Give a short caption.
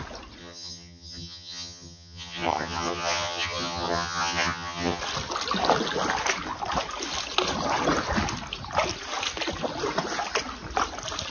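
Water trickling and splashing as drops fall from the rock walls into the lake beside a paddled canoe, with irregular short splashes throughout.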